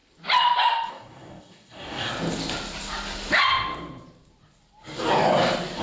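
A dog barking: two sharp barks, one about half a second in and a louder one about three and a half seconds in, with more sound picking up near the end.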